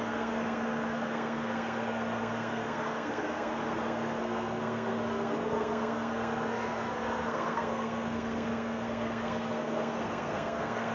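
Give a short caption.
Running sound of a Meitetsu 6000-series resistance-control electric train: steady wheel-on-rail noise with a constant hum, and a motor whine that rises slowly in pitch as the train picks up speed.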